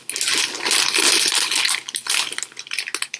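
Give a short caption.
Phone cases in plastic packaging being handled: crinkling plastic mixed with a quick run of small clicks and taps.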